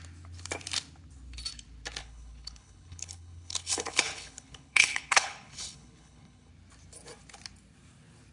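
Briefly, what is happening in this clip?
Handling noise on crumpled kraft paper.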